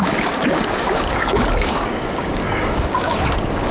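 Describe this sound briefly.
River water sloshing and swirling around a wading angler's legs and a swimming dog during a river crossing, heard close to the surface, with small splashes throughout.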